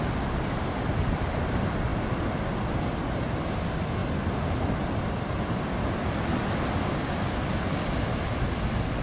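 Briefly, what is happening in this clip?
Surf on a flat sandy beach: small waves breaking and washing up the shore in a steady, unbroken rush.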